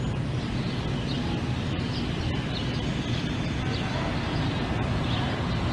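Outdoor ambience: a steady background noise bed with faint, scattered bird chirps.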